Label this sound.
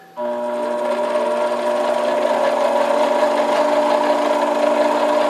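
metal lathe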